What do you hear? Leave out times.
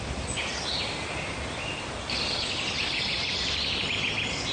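Woodland birds calling and singing.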